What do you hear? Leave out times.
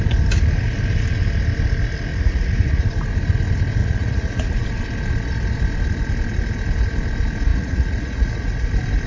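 Night-time insect chorus in a rice field: steady high-pitched trilling that holds one pitch, over a low rumble on the microphone.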